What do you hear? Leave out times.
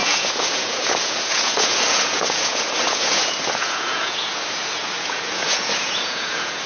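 A hiker's footsteps through tall grass, with irregular rustling and clicks as the boots and legs brush the grass.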